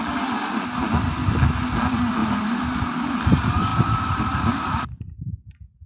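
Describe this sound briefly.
FM radio receiver hiss and crackle: a weak, noisy signal with no clear programme.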